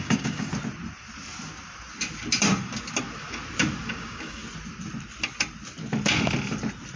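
Footsteps crunching on packed snow in a few irregular bunches of crackles, loudest just after the start.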